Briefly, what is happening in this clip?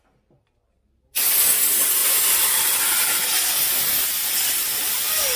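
Compressed air from an air-compressor blow gun hissing as it blows sawdust and debris out of a chainsaw bar's chain groove, in two long blasts with a short break between.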